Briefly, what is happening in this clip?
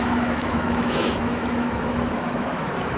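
Outdoor street background: a steady wash of traffic noise.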